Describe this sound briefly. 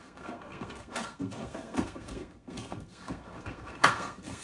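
Cardboard scraping and rubbing as the inner cardboard packaging of a monitor is slid out of its outer box, in several drawn-out strokes.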